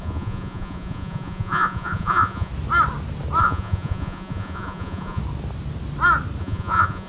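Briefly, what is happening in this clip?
A crow cawing in three runs of evenly spaced caws.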